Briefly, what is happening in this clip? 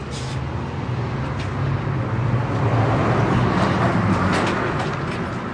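Motor vehicle passing in the street over a steady low engine hum.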